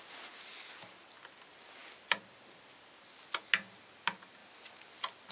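A nail scraping and clicking in a hole in a cello's wooden top as it pries a pushed-in chip of the top back up: a soft scraping about half a second in, then a string of sharp irregular clicks in the second half.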